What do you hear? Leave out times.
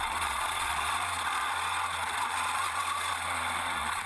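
Dirt bike engine running under way, heard from a camera mounted low on the frame next to the drive chain; the loud sound carries on without a break.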